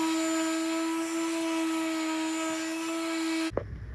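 Electric random orbital sander running on a cedar fence board, a steady hum of one pitch over a hiss of sanding. It cuts off suddenly near the end.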